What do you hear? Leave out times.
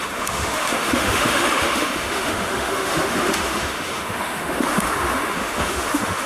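Wind and sea ambience: a steady rushing hiss of wind and waves.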